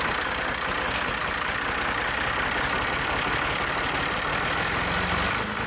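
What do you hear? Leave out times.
Miniature model tractor's small drive motor running steadily as it tows a loaded trailer.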